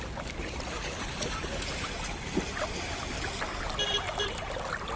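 Shallow river water lapping and trickling close to the microphone over a steady low rumble, with faint distant voices. One brief thump about two and a half seconds in.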